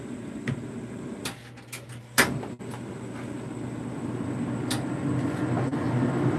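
Gas stove burner running under an empty metal wok, a steady low rush that grows louder through the second half. A few sharp clicks and one louder knock about two and a half seconds in as the wok shifts on the burner grate.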